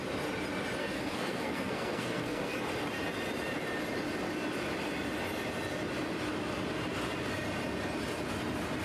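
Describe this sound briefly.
Double-stack container freight train rolling past.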